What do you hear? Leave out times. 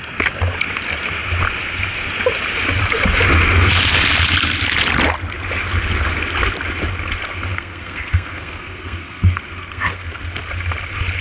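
Seawater splashing and sloshing around a surfboard paddled through whitewater.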